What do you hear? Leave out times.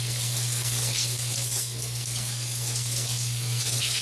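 Handheld shower head spraying water onto hair and into a bathtub as bleach is rinsed out, a steady hiss with irregular splashes and a steady low hum beneath.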